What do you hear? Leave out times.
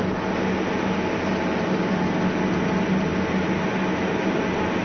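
A train running steadily, heard from the driver's cab.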